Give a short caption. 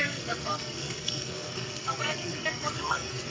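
Tabletop stone wet grinder running steadily, its stone rollers turning in a stainless-steel drum as roasted coffee beans are poured in and crushed.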